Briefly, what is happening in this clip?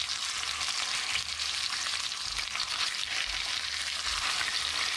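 Whole trout frying in hot oil in a cast-iron skillet: a steady, fairly loud sizzle.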